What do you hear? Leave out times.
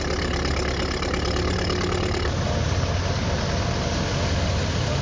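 Belarus tractor's diesel engine running steadily under load as it powers a wheat thresher that is being fed with sheaves. The drone shifts abruptly a few times.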